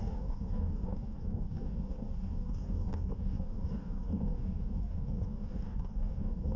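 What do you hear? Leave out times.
Wind buffeting the microphone of an action camera riding on a cyclocross bike over rough grass, a loud steady deep rumble.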